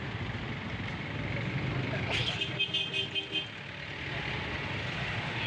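Street traffic with a steady rumble of passing engines. About two and a half seconds in, a vehicle horn gives about five quick short beeps.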